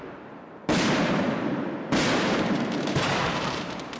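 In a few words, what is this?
fireworks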